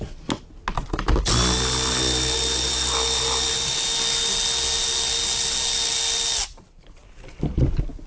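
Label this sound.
cordless ratchet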